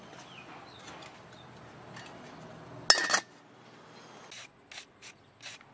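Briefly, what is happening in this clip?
Shredded green papaya being squeezed and rubbed by hand in a plastic bowl.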